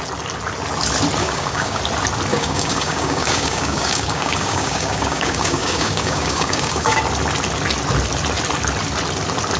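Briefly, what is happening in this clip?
Thin spiced gravy for chicken roast bubbling at a steady boil in a pot, with small knocks and splashes as pieces of fried chicken go in and are turned with a wooden spatula.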